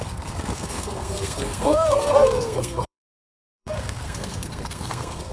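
Dogs running and scrabbling on ice, claws clicking, with a loud wavering vocal call about one and a half seconds in that rises and falls in pitch. The sound cuts out completely for most of a second just after the call.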